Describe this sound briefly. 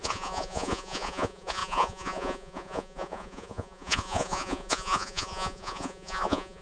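A person biting and chewing freezer frost.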